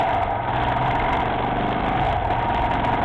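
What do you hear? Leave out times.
Motorcycle engine running steadily while riding along a road.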